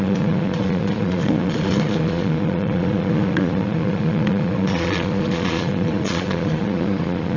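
Microwave oven running with a steady low electrical hum while crumpled aluminium foil inside arcs, giving scattered sharp snaps every second or so.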